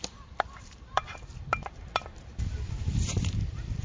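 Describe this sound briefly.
Wooden spatula knocking and scraping as thick red pepper paste is scooped from a clay dish into a metal bowl of bulgur: a string of sharp, short clicks and knocks.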